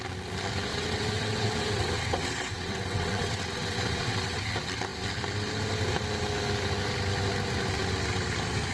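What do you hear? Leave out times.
Hot saw engines (racing chainsaws powered by motorcycle and car engines) running loud and rough and being revved.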